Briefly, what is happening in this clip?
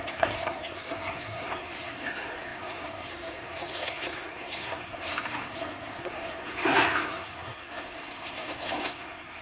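Washing up by hand at a stainless steel sink: the tap running, a sponge dish brush scrubbing, and plastic dishes knocking and clattering against the sink many times.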